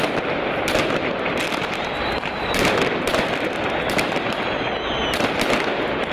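Fireworks going off at street level in a dense run of rapid crackling snaps and bangs, with a couple of faint whistles.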